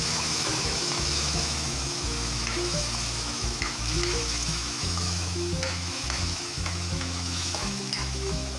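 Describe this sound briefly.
Garlic and sliced onion sizzling in hot oil in a metal wok, with short clicks from stirring now and then.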